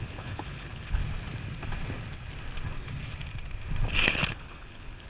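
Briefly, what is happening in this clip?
Windsurf board running over choppy water: a steady low rush of water and wind against the camera.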